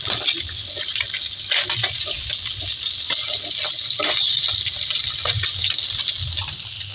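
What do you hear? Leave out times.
Small dhela fish frying in oil in a pan: steady sizzling, with scattered clicks of a metal spatula against the pan.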